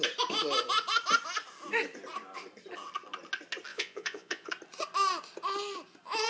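A baby laughing hard in repeated bursts of short, high-pitched laughs, with a man laughing along.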